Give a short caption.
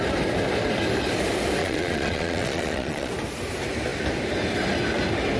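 ET2M electric multiple unit passing close by at speed, its cars and wheels running over the rails.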